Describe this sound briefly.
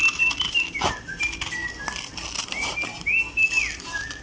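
A person whistling a tune in four short phrases that rise and step back down.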